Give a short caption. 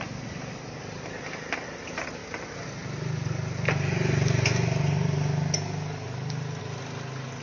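A motor vehicle's engine running with a steady low hum.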